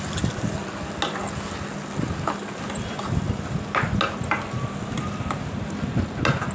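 Spatula stirring grated mango in a nonstick pan, with scattered sharp clicks and taps of the spatula against the pan, a few in quick succession about halfway through.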